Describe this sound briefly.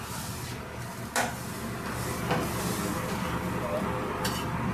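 Kitchen clatter over a steady low machinery hum: a few sharp clinks of metal utensils and dishes.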